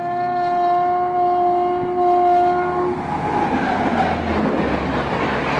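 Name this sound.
passenger train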